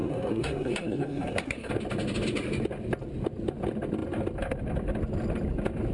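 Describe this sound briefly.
B&M inverted roller coaster train at full speed: a loud, steady rush of wind and the wheels rumbling along the steel track.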